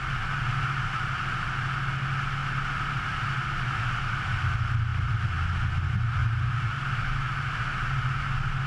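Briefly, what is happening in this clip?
2013 Scion FR-S's 2.0-litre flat-four engine running at road speed, its note shifting up and down a few times, under a steady rush of wind and tyre noise.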